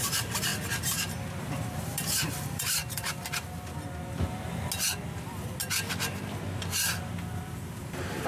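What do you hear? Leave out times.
Metal spatula scraping across a large round crepe griddle while loosening and folding a crepe.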